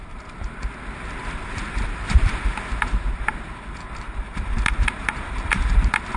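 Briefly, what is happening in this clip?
Mountain bike descending a dirt forest trail, heard through a handlebar-mounted action camera.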